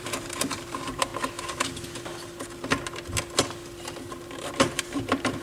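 Irregular small clicks and rattles of wires and plastic wire-management clips being handled inside the chassis of a Pioneer SX-737 stereo receiver, as the wiring is freed from the switch and volume control board. A faint steady hum runs underneath.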